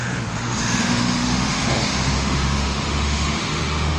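Steady road traffic noise with a low engine rumble.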